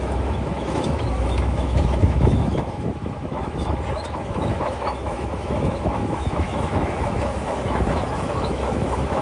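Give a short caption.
Shantui crawler bulldozer at work pushing stone: its diesel engine runs steadily under load, with frequent clanks and knocks from the steel tracks and the rock.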